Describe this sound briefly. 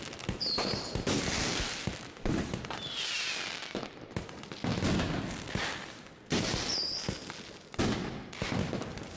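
Fireworks display: a continuous barrage of shell bursts and bangs, many in quick succession, with crackling between them.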